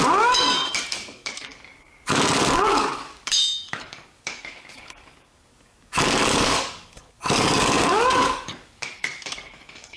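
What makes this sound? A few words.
impact wrench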